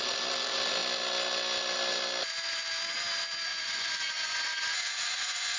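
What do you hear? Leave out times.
HPT MA20-AG185N brushless cordless angle grinder on speed setting 3, its abrasive cut-off wheel grinding through a 5 cm solid round steel bar. A steady high whine with the hiss of the cut, the motor under heavy load.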